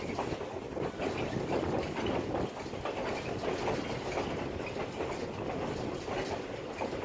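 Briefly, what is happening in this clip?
Passenger car of a steam-hauled excursion train rolling along the track, heard from aboard: a steady rumble and rattle with many small clicks and clacks from the wheels on the rails.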